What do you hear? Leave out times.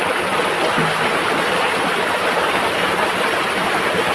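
Shallow rocky stream running steadily, an even rush of water flowing over stones.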